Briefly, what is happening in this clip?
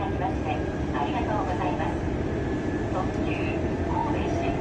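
Hankyu 7000 series electric train's traction motors and gears running under IGBT field-chopper control.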